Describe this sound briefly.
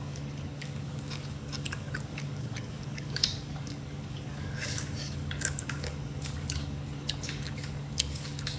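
Baby macaques chewing on pieces of cooked meat: a scatter of short smacks and clicks, over a steady low hum.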